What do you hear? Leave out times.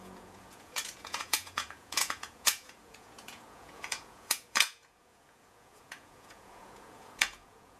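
Plastic wrapping rustling as a plastic soap dish is unwrapped.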